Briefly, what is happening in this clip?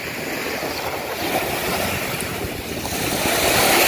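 Small sea waves breaking and washing up a sand beach.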